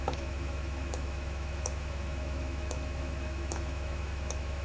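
Computer mouse clicking as smear strokes are dragged in Blender: small sharp clicks at roughly one per second, over a steady low hum.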